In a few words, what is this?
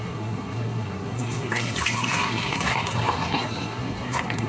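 pouring liquid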